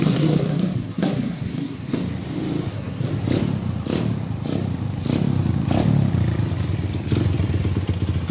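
Kawasaki KLX single-cylinder engine running in gear on a short test ride, its pitch rising and falling with the throttle, with several sharp knocks along the way. The whine it used to make in gear has been repaired.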